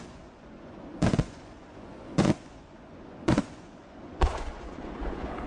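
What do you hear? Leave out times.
Aerial firework shells bursting in a steady sequence.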